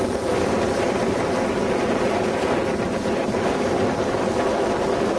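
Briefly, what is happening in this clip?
Wind buffeting a camcorder microphone: a steady rushing noise with a fluttering low rumble.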